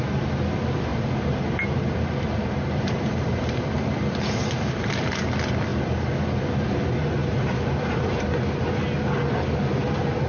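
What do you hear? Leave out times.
Steady low mechanical hum with hiss.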